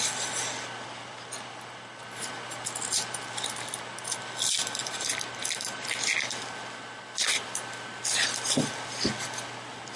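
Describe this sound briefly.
Nike Diamond Elite Pro batting gloves being handled and pulled on: a string of short, scratchy rubbing and rustling sounds of the glove material.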